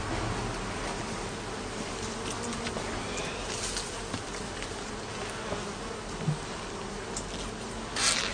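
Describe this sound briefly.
Honeybees buzzing around an open hive during an inspection, a steady hum.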